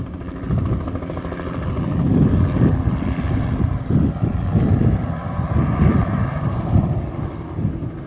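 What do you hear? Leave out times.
Bell 206B-3 JetRanger III helicopter flying low, its turboshaft engine and two-blade main rotor beating steadily, swelling and easing in loudness as it passes and turns.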